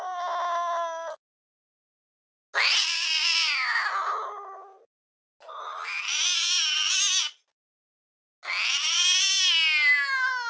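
Domestic cat meowing in long, drawn-out calls with silence between them. The last call is the longest and slides down in pitch.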